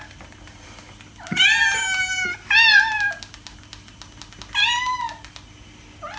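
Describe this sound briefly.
Domestic cat meowing over and over.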